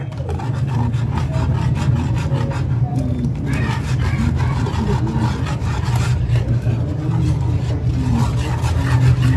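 Wire whisk scraping and rubbing against the bottom of a metal pan in quick, continuous strokes as a milk white sauce is stirred. A steady low hum runs underneath.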